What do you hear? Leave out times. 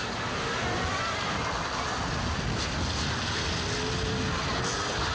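A hatchback car's engine revving up and down as it is manoeuvred hard around a tight cone course.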